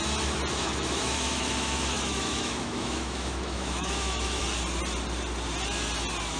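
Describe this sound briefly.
Chainsaw cutting through a tree trunk, its pitch rising and falling again and again as the throttle opens and the chain bites into the wood.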